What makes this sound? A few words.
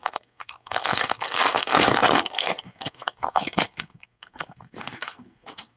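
foil wrapper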